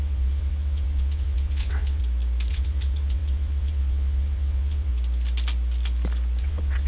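Computer mouse and keyboard clicks, light and irregular, coming in small clusters while faces are selected one by one. A steady low electrical hum runs underneath.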